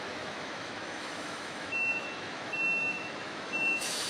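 Steady hum of a stationary double-deck S-Bahn train, then from about halfway through three long beeps at the same high pitch, about a second apart: the train's door-closing warning tone.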